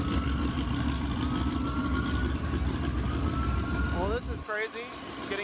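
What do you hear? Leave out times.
Modified high-performance car engines idling with a deep, steady rumble, with voices in the background and a few short rising whistles.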